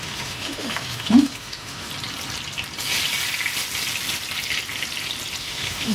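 Hot oil sizzling and crackling as sweet corn pakoda batter deep-fries in an iron kadai. The sizzle gets noticeably louder about two and a half seconds in.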